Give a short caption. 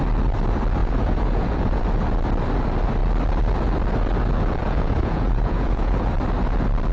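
Loud, steady wind rushing over the microphone of a hang glider in flight, an unbroken roar with no break or change.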